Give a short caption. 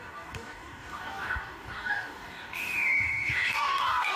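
Scattered shouts of children and adults on a football pitch.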